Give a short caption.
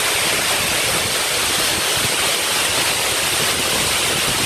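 A tall waterfall's steady, loud rush of falling water, unbroken throughout.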